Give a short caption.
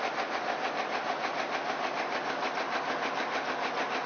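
Air jet weaving looms running at full speed: a loud, steady clatter and hiss of machinery.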